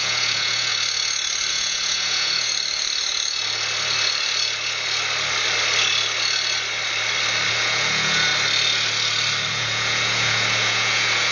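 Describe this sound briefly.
Reciprocating saw with a bimetal blade cutting a cast-iron pulley, its motor running with a steady high whine.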